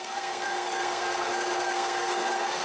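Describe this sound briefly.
Milling machine spindle running with a steady hum as a drill bit bores into a steel flywheel, with faint high chirps from the cutting.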